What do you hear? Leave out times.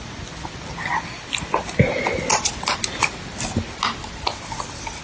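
A baby mouthing and handling a plastic Chobani drink bottle.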